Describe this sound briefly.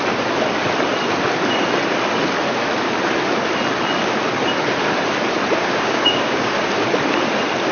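Fast-flowing creek rushing over rocks in rapids: a steady, unbroken rush of water. Short high calls of bell miners (bellbirds) sound now and then behind it.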